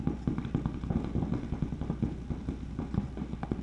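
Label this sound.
paintball marker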